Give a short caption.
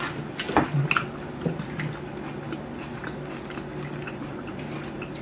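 Eating sounds: chewing of pastrami sandwich and fries.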